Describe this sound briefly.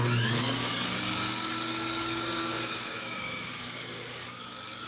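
Shop vacuum starting up and running.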